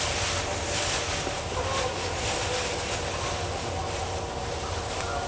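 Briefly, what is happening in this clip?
Evening chorus of insects in the woods: a steady high hiss that swells and fades in waves, with faint steady tones lower down.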